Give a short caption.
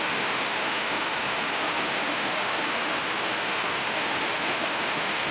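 Waterfall pouring onto rocks: a steady, unbroken rush of falling water that does not change in level.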